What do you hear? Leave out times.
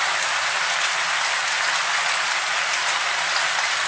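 Steady rain falling, an even hiss of many drops with now and then a slightly sharper tick.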